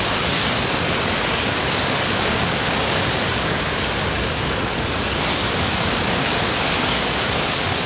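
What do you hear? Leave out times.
Flood-swollen Ottawa River rushing through the rapids at Chaudière Falls: a loud, steady rush of churning water that swells slightly now and then, the water running high from heavy rains.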